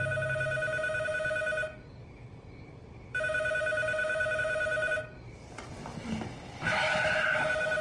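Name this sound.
telephone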